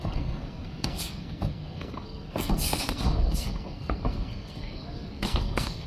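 Boxing gloves landing and feet scuffing the floor during a sparring bout: irregular sharp slaps and thuds, with a quick flurry of hits a little before the middle and another hard one near the end.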